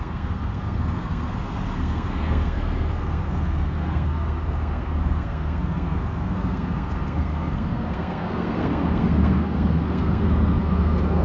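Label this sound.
machinery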